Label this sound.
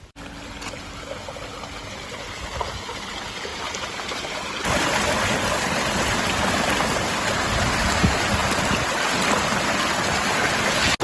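gushing water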